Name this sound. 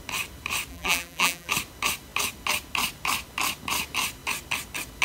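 toothbrush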